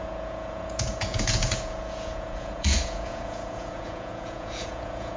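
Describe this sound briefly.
Scattered sharp clicks over a steady electrical hum.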